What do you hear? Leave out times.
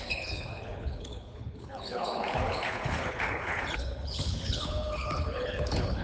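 Live basketball game sounds in a gymnasium: a basketball bouncing on the hardwood floor, with players calling and shouting on court.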